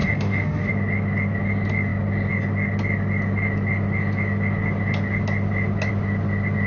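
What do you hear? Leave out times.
A few light metallic clicks as a Lishi LW4 lock pick is fitted and worked in a lock cylinder held in a vise.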